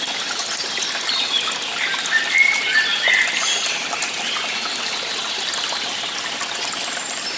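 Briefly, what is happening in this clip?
Water trickling steadily, with short high chirps of small birds calling here and there over it.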